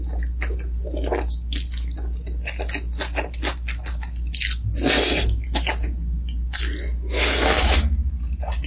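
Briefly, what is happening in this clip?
Close-miked chewing and mouth sounds of someone eating pancit canton stir-fried egg noodles, many small wet clicks.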